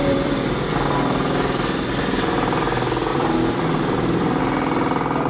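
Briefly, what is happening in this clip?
Wood lathe turning a natural-edge wooden bowl, a gouge cutting the spinning blank with a rapid, rough chatter as the tool meets the uneven, interrupted rim.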